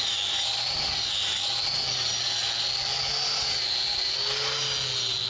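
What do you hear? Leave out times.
A handheld electric power tool running continuously while it works a cow's hoof during trimming. Its whine wavers up and down in pitch as the load on it changes.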